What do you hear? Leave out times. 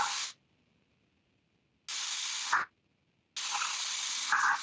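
Karcher Follow Me 1800 PSI electric pressure washer blasting a paving stone: a steady hiss of the high-pressure water jet, heard thin through a Skype video call.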